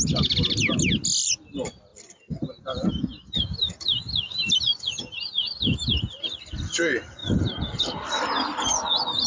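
Caged male towa-towa (chestnut-bellied seed finch) singing in competition: a fast, warbling twitter of quick rising and falling notes that goes on almost without a break, with a denser burst near the start. Low handling knocks and rustle sound underneath.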